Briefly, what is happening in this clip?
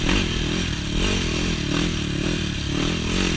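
Yamaha YFZ450 sport quad's single-cylinder four-stroke engine under hard riding, the throttle opening and closing so the revs rise and fall again and again.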